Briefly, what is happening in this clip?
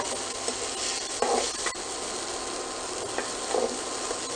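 Crumbled idli being stirred and tossed into fried onions and tempering in a metal kadai with a slotted metal spatula: a steady frying sizzle, with scattered scrapes and taps of the spatula against the pan.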